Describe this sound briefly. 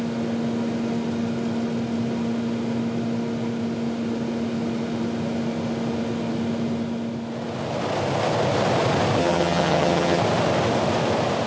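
Aircraft engine drone heard in flight.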